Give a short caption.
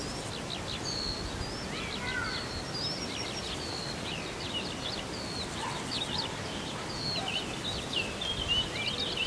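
Small birds chirping and calling with many short chirps and trills, over a steady low hum of outdoor background noise.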